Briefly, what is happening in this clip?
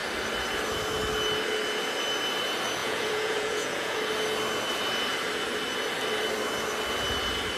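Hoover FloorMate wet hard-floor cleaner running steadily, its suction motor giving a constant whine over the rush of air as it is pushed across a wet hardwood floor, drawing up the cleaning water.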